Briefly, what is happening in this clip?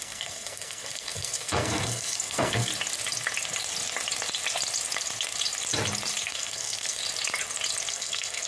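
Sliced red onion dropped into hot oil in a steel pot.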